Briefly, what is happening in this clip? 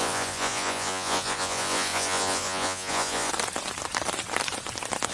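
Steady rain falling onto the open water of a lake: a dense, even hiss made of countless small drop splashes.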